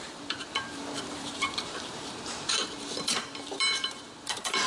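Metal clinks and scrapes as a flat screwdriver pries worn brake pads out of the caliper bracket, a string of sharp knocks, a few of them ringing briefly like struck steel.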